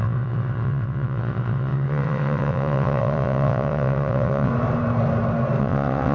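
Electric jet drive of a homemade battery-powered jet kayak running under power, its pitched hum stepping up about one and a half seconds in and again near the end as the kayak speeds up, over a steady low rumble and the rush of water spraying off the hull.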